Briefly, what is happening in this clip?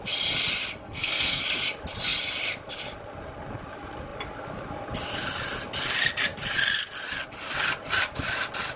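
Turning tool cutting a spinning redwood blank on a wood lathe, shavings peeling off the wood.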